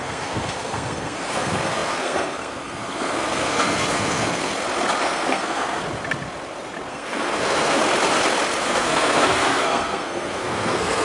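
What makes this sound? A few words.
waves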